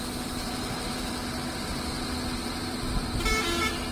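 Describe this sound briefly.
Doosan crawler excavator's diesel engine running steadily while the operator works the bucket.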